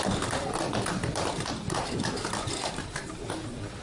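A rapid, irregular patter of sharp clicks or claps, dense at first and thinning out toward the end.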